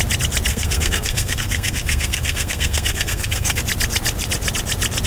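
Palms rubbed briskly together to warm the hands, a fast, even swishing of skin on skin.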